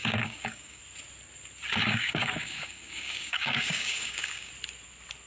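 Sweet potatoes dropped one at a time into an old paint bucket: three thuds about a second and a half apart, some followed by a lighter knock.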